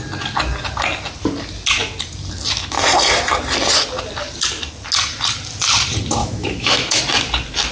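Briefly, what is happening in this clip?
Close-miked chewing and mouth sounds of a person eating spicy mutton innards and rice by hand: irregular wet smacks and crunchy bites, some louder than others.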